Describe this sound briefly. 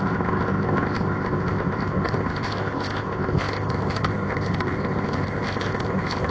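A boat's engine running at a steady speed, its pitch and level unchanging.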